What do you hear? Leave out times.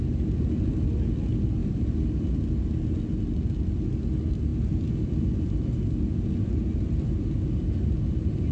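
Jet airliner's cabin noise during the takeoff roll: the wing-mounted jet engines at takeoff power, a loud, steady rumble with a faint hum.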